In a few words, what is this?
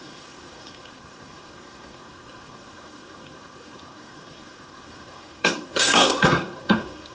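spoon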